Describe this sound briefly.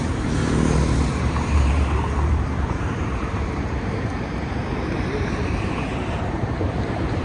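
Road traffic on a city avenue.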